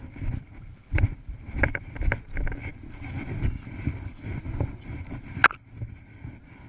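Rumbling wind and handling noise on a jostled camera microphone, with a run of short knocks and bumps, the sharpest one about five and a half seconds in.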